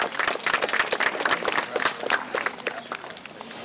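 Audience applauding, a dense patter of hand claps that thins out in the last second.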